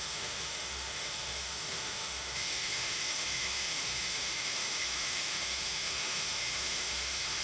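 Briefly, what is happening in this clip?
A motor-driven circular knitting machine built from 3D-printed parts running continuously.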